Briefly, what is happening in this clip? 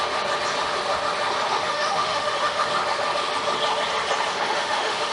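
Metal lathe running with a drill bit cutting into the spinning metal workpiece.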